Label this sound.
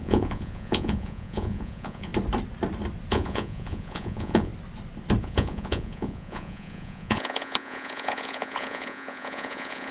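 screwdriver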